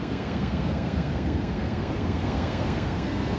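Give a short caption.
Ocean surf: a steady rush of waves breaking and washing ashore, with a few louder hissing swells as single waves break.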